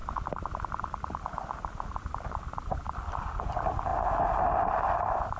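Underwater sound picked up by a submerged action camera: a low rumble of moving water with rapid, regular ticking. About three and a half seconds in it swells into a louder rushing hiss of water.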